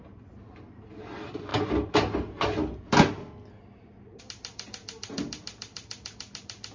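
Metal clatter of a fish-grill rack and drawer being pushed shut on a gas stove, with a hard knock at the end. Then the gas grill's igniter clicks rapidly, about eight clicks a second for some three seconds, as the burner is lit.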